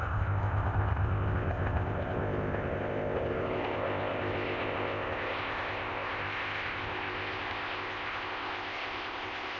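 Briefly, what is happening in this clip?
Airbus A380 landing, its four Rolls-Royce Trent 900 turbofans running through the last of the approach and touchdown.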